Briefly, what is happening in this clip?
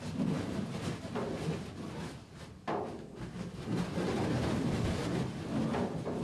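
Many feet walking and shuffling on hollow wooden floorboards.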